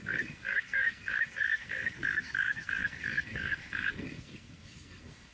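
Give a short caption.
An animal calling.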